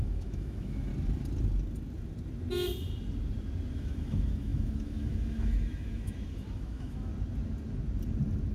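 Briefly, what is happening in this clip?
Steady engine and road rumble heard from inside a car's cabin while driving through city traffic.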